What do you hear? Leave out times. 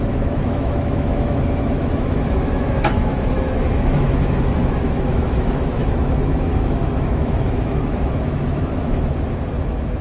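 Scania DC9 9.0-litre Euro 3 diesel of a double-decker bus, heard from inside the lower saloon, running under way with road and body noise.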